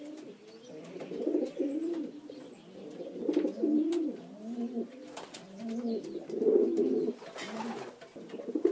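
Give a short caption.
Several domestic pigeons (rock doves) cooing, their low rolling coos overlapping almost without a break.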